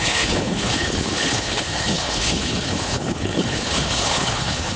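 Twin-turboprop aircraft's engines running at high power as it rolls down the runway on departure: a loud, steady propeller drone with a deep rumble underneath.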